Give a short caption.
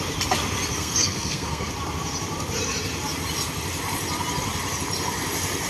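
Steady low outdoor background noise with a few faint, brief children's calls in the distance.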